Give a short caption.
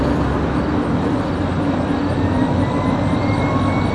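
Busy road traffic.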